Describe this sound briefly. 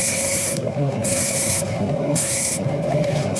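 Airbrush spraying paint: a long hiss of air and paint.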